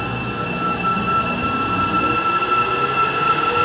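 Busan Metro Line 1 subway train with an IGBT-converted traction drive pulling away from the platform. Its motor whine rises steadily in pitch and grows louder as the train accelerates, over a steady high tone.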